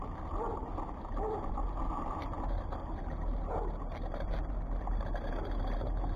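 Steady wind rumble buffeting the camera's microphone in gusty pre-storm weather, with faint short voice-like calls now and then.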